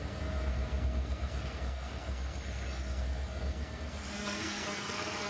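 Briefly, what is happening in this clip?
A loaded Norfolk Southern coal train rolling slowly past behind its diesel locomotives: a steady heavy rumble of the hopper cars' wheels on the rail.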